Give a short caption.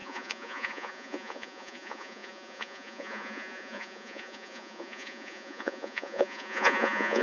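Muffled underwater water noise heard through a camera's waterproof housing while snorkeling, with scattered sharp clicks throughout.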